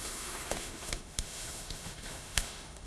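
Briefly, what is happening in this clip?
Handling noise at a lectern: a few scattered light clicks and knocks with faint rustling of clothing as a man reaches into his jacket.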